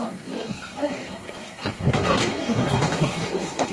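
Mostly quiet talking, with a couple of short sharp clicks from paperwork and cardboard being handled.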